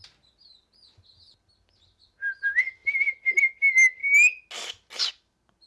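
Cockatiel whistling: a loud, held whistle starts about two and a half seconds in, wavers slightly, is broken by short clicks and rises near the end, followed by two rough, hissy calls. Faint high chirps come before it.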